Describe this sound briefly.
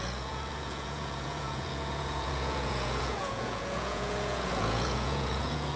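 Kubota M9540 tractor's diesel engine working as its front blade pushes soil.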